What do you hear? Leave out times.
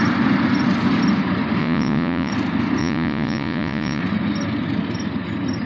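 Diesel locomotive engine running as the train pulls away, its rumble steadily fading as it moves off.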